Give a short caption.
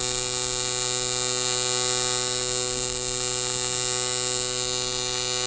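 AC TIG welding arc on aluminum, a steady unbroken buzz at one constant pitch with a hiss on top: the sound of the arc's AC frequency while it welds a vertical-up fillet.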